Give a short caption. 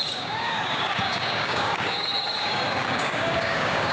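Crowd chatter in a large echoing hall, with basketballs bouncing on a wooden court and short high-pitched sneaker squeaks now and then.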